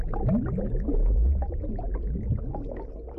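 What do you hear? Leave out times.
A string of animal calls.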